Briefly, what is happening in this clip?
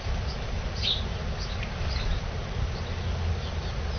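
Small garden birds chirping.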